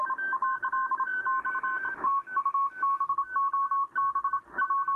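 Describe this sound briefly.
Several Morse code (CW) signals keying at once from a Kenwood TS-590SG transceiver's speaker on the crowded 40-metre band: overlapping on-off beeping tones at different pitches.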